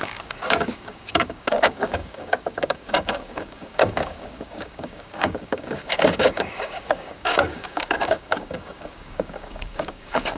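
Plastic trim-removal wedges prying off a Mercedes C-Class W205 side-mirror cap: irregular clicks, knocks and creaks of the plastic cap and its clips, with sharper snaps about four seconds in and again about seven seconds in.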